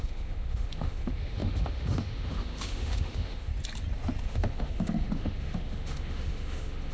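Irregular knocks and clicks, most of them in the first two-thirds, over a steady low rumble.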